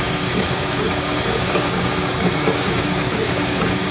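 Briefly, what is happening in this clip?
CTC 3D printer's stepper motors whining in short, changing tones as the print head moves, over a steady hiss.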